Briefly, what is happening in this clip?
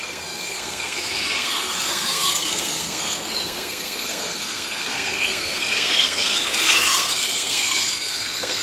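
Radio-controlled model race cars lapping a track.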